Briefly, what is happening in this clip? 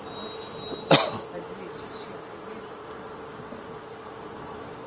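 Steady droning hum with a held whine inside a bus cabin as the bus crawls through traffic.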